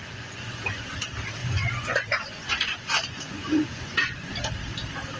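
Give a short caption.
A plastic packet crinkling and sliced bitter gourd being tossed by hand in a bowl.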